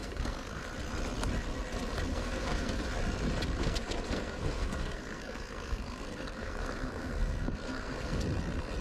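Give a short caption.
Rockrider XC 900 mountain bike ridden fast along a forest singletrack: a steady deep rumble from the tyres on the trail, broken by many short rattles and clicks from the bike over the bumps.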